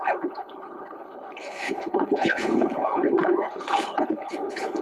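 Rowing shell under way: uneven surges of water splash and rush from the oars, with a sharp knock about four seconds in.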